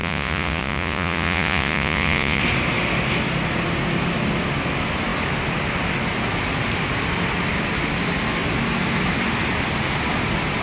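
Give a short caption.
Steady noise of busy road traffic, a low rumble under an even hiss, with no distinct single event standing out.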